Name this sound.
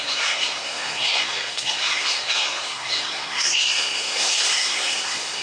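outdoor ambience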